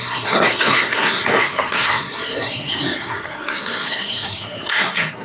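A metal spoon stirring batter in a stainless-steel bowl, scraping around the sides in squeaky strokes, with a couple of sharper clinks about two and five seconds in.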